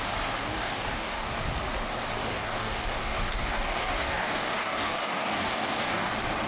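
Ocean surf washing over shoreline rocks below a cliff: a steady rushing that swells louder about five seconds in as a wave breaks. Low wind rumble runs beneath it, and there is one brief click about three and a half seconds in.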